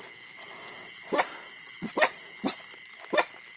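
A dog barking: about six short barks at uneven intervals, over a steady chirring of insects.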